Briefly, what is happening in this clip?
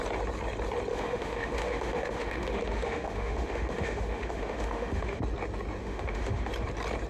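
Wire whisk beating a wet egg-and-butter mixture fast in a stainless steel bowl: a steady rattling and scraping of the wires against the metal.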